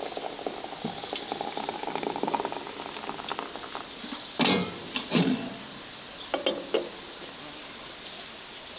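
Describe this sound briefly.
Water poured in a stream into a ceramic teapot.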